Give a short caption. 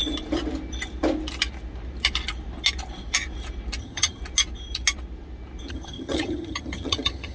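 Metal spoon clinking and scraping against a glass food container.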